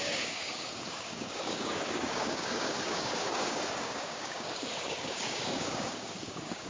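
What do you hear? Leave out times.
Small waves breaking and washing up a pebble shore.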